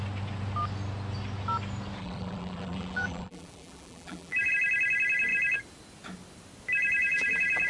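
Telephone ringing twice, each ring a fast trilling bell lasting just over a second. Before the rings, a steady low hum runs for about three seconds and stops abruptly.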